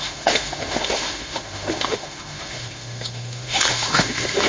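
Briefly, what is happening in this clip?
Shallow pond water sloshing and splashing, with many short sharp splashes over a faint low wavering hum.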